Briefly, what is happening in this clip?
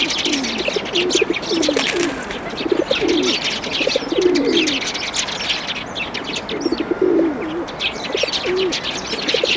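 Eurasian tree sparrows chirping continuously in a dense twittering chorus, with short lower-pitched calls sounding now and then underneath.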